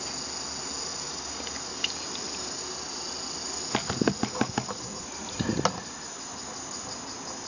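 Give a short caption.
A steady, high-pitched insect chorus runs throughout.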